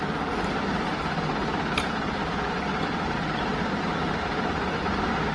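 Steady background hum and hiss with a single faint click about two seconds in.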